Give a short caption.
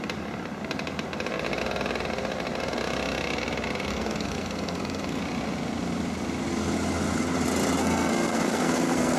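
Two-stroke racing kart engines at full race pace, the revs climbing in rising whines along the straights and dropping off into corners.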